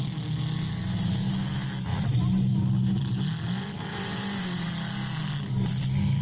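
Several demolition derby car engines running and revving together, their pitch rising and falling as the cars accelerate, with a sudden bang about five and a half seconds in.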